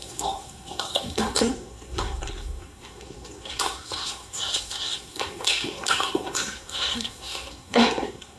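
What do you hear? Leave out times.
A person chewing and biting roasted chicken: irregular wet mouth clicks and crunches.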